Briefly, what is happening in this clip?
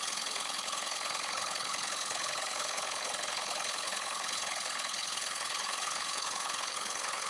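Outboard motor with its cowling off, idling steadily right after a cold start that caught first time.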